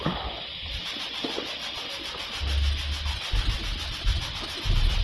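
Hand trigger spray bottle being pumped repeatedly, misting liquid onto a car's painted trunk lid: a steady hiss of quick squirts, with the pulses coming faster from about half a second in.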